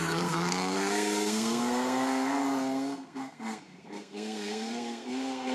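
BMW E30 rally car's engine revving hard as it accelerates out of a hairpin, pitch climbing steadily. About two and a half seconds in it breaks off briefly with a few sharp cracks, then pulls again at a high steady pitch.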